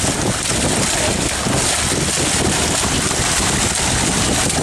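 Wind rushing across the microphone over choppy open sea, with water splashing from a swimmer's front-crawl strokes.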